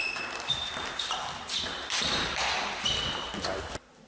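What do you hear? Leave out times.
Table tennis rally.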